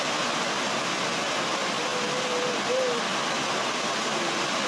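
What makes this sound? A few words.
rain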